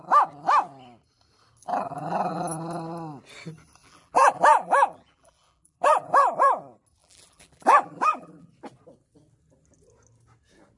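Two Chihuahuas yapping in quick bursts of two or three high yaps at a time, with one longer, rougher, growl-like cry about one and a half seconds in. The yapping dies away after about three-quarters of the way through.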